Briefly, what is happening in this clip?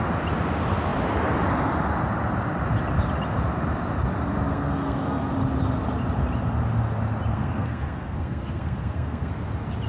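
Road traffic.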